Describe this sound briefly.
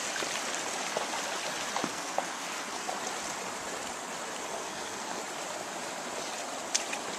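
A shallow rocky creek rushing steadily.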